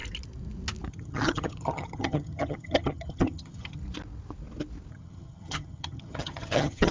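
Close-miked ASMR drinking and eating sounds: gulps from a glass of juice, then wet mouth clicks and smacks, with a spoon working in an ice cream tub near the end, over a steady low hum.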